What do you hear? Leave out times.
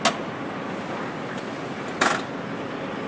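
Engine assembly line machinery: a steady hum of factory equipment with a few sharp metallic clicks and clanks.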